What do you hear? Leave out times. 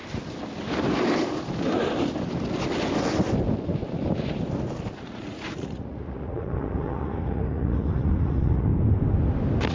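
Wind buffeting a GoPro camera's microphone at riding speed, with the hiss and scrape of board edges on groomed snow. The noise swells and eases as the riders turn.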